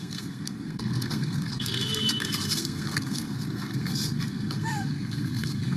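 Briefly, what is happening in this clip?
Steady low outdoor rumble, like wind or distant traffic, with scattered light clicks.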